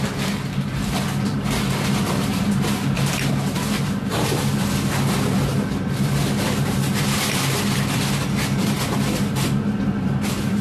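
A small plastic makeup tint bottle is handled and squeezed over a plastic tub of slime: sharp clicks near the start and about three seconds in, and soft rustling handling noise, over a steady low hum.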